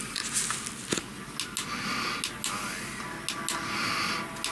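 A string of light, sharp clicks and taps, several in quick pairs, from a smartphone being picked up and its touchscreen tapped.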